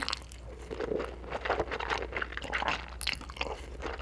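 Close-miked eating of spicy stir-fried instant noodles: chewing and slurping with many irregular, quick wet mouth clicks.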